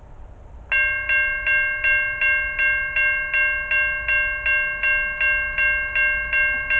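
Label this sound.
crossing bell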